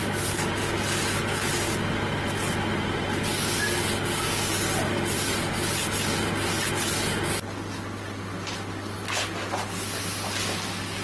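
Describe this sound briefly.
A gloved hand rubbing a pad over a stained oak table leg, working in the finish: a steady scrubbing of pad on wood over a low hum.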